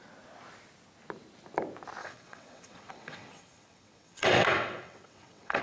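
Hammer striking the plunger of a Trend corner chisel to cut a square corner into the rounded end of a routed groove in walnut: two sharp strikes a quarter second apart with a short ring, then a lighter one. Faint clicks come first as the tool is set against the wood.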